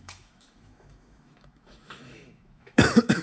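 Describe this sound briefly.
A person's voice.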